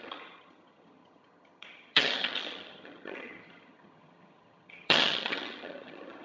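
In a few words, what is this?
knock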